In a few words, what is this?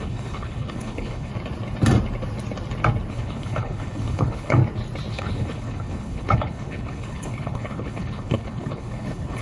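spatula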